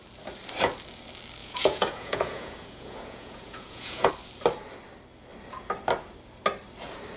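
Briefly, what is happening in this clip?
Ground venison sizzling as it browns in a stainless steel skillet, with a spatula stirring and scraping against the pan in irregular strokes.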